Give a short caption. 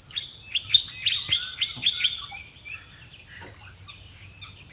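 Steady, high-pitched chorus of insects.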